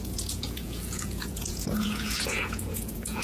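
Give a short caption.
Close-miked eating: bites into glazed roast chicken with crunching and wet chewing, many sharp irregular crackles and smacks.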